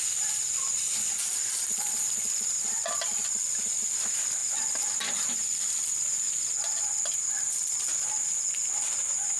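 Steady high-pitched insect trill, with two sharp clicks about three and five seconds in as grilled chicken skewers are set down in a glass dish.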